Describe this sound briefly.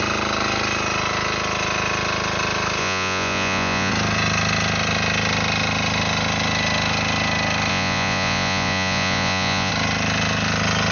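Lutian LT5900E portable generator's 7 HP single-cylinder air-cooled diesel engine running steadily.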